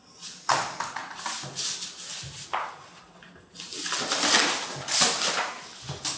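Sheets of paper rustling and crackling as they are handled and shuffled, in a run of uneven bursts, loudest about two-thirds of the way through.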